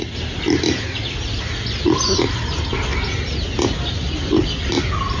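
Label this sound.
pig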